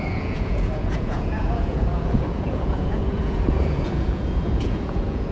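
Steady room noise with faint distant voices and a low rumble, with two short knocks midway.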